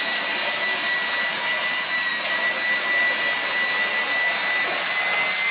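Goblin cordless stick vacuum running on its low power setting, its motor giving a steady high whine over a hiss, with scattered sharp clicks of debris being drawn up from the rug.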